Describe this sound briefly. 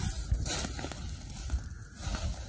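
Footsteps crunching and rustling through dry leaf litter and brush, in uneven bursts.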